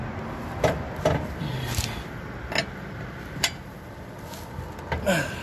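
Wrench clicking and knocking on a car's wheel lug nuts as they are tightened by hand, a handful of sharp separate clicks about a second apart.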